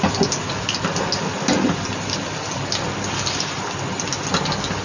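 Skewered beef seekh kababs crackling over an open gas burner flame: a steady hiss with scattered small pops, a sharper one a bit under two seconds in.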